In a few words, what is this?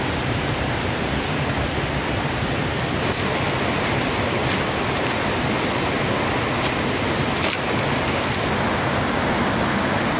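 river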